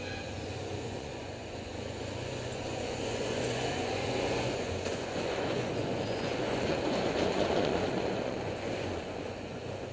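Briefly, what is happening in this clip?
Honda Africa Twin XRV750's V-twin engine running through slow city traffic, heard from the bike, with wind rush swelling and easing as it speeds up and slows.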